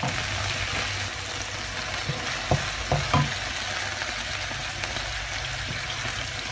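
Sliced chicken and chopped garlic sizzling steadily in olive oil in a non-stick frying pan, stirred with a wooden spatula; a few soft knocks of the spatula against the pan about three seconds in.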